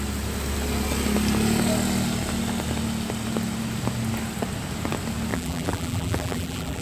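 Light rain falling on wet pavement, with scattered sharp drop taps close by, over the steady low running of a motor vehicle engine that is loudest about one and a half seconds in.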